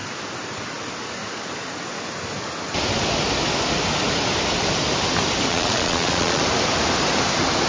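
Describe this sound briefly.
Water rushing down small rocky cascades and waterfalls in a mountain creek, a steady rush of noise.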